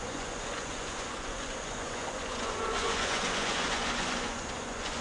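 A mass of African honeybees buzzing steadily, disturbed during a night hive transfer. About two and a half seconds in, the buzz swells and turns hissier for a couple of seconds, then settles back.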